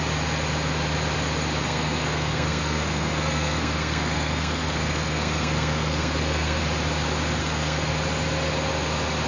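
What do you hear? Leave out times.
Cabin noise of a single-engine Cessna in cruise: the piston engine and propeller drone steadily under a wash of wind noise.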